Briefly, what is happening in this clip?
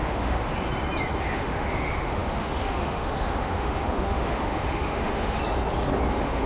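Birds chirping, with short calls coming again and again, over a steady outdoor background with a low rumble.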